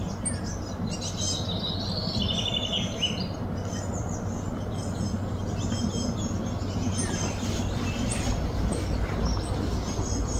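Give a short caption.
Birds chirping and calling over a steady background hum.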